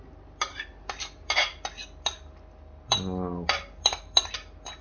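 Metal spoon scraping and knocking against a ceramic bowl while minced-pork salad is scooped out onto a plate: a run of irregular clinks and scrapes.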